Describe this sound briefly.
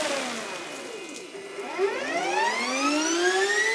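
Gen2 Formula E car's electric motor and gearbox whining.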